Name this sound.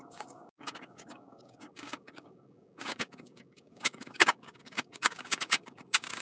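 plastic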